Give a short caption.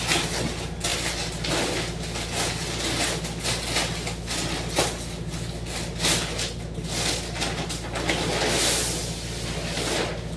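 Plastic packaging rustling in uneven bursts as a black plastic mailer parcel is opened by hand, with a few sharp clicks.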